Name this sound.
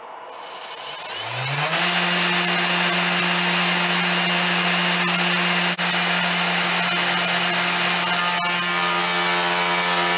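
CNC spindle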